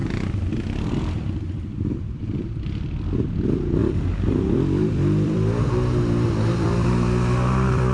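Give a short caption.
Side-by-side UTV engine running and revving, its pitch rising and falling again and again as the throttle is worked, with scattered knocks and rattles.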